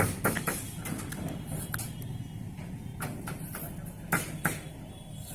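Tape being pulled off its roll and wrapped around a plastic circular junction box: a string of short, sharp crackles and clicks with handling of the plastic box.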